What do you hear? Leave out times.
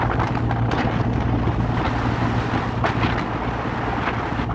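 Fishing boat under way: its engine runs with a steady low drone, under wind buffeting the microphone and the hiss of the bow wave and spray, which swells and fades irregularly.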